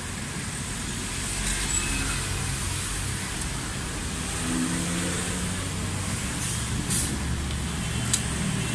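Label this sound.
traffic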